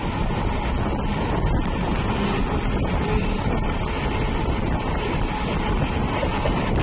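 Steady rush of wind hitting the microphone at the open doorway of a moving passenger train, over the train's running rumble.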